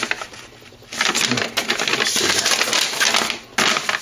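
Sheet of paper being unfolded and handled, giving crisp rustling and crackling in bursts: a short one at the start, a long one from about a second in, and a brief one near the end.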